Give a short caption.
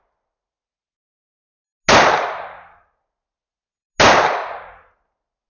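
Semi-automatic pistol firing five shots.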